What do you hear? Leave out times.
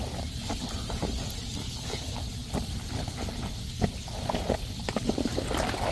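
Wet cloth kneaded and squeezed by hand in a basin of foamy yellow-clay dye water.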